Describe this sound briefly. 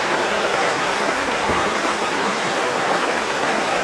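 A fast-flowing woodland creek rushing and splashing over rocks, a steady rush of water.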